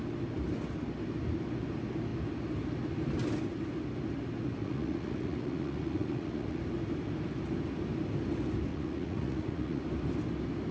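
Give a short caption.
Scania K380 bus's rear-mounted DC12 06 inline-six diesel engine running steadily, a low even drone with no change in revs, with a few faint clicks.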